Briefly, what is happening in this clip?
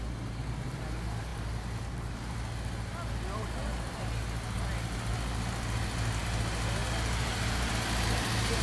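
City street traffic running steadily, swelling as a vehicle passes.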